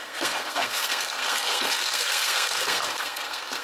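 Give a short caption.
Knocks and sharp clicks from someone climbing into a John Deere tractor's cab.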